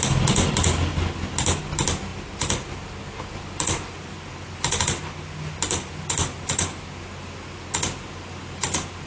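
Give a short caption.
Computer mouse and keyboard clicks, sharp and irregular, some in quick pairs, over a faint steady hum.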